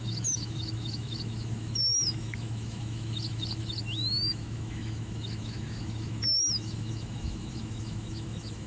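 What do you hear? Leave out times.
Red avadavat (strawberry finch) calling.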